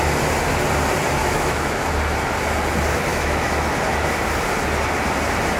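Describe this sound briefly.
Diesel railcars of the KiHa 40 series idling at the platform: a steady engine rumble with a low, uneven throb underneath.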